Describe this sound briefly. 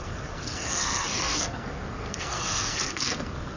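Dave Mize Cumberland Plateau Bushlore knife slicing through a hand-held sheet of paper in a paper cutting test of its edge.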